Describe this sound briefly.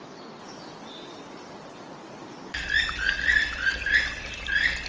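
Several unrelated nature recordings follow one another.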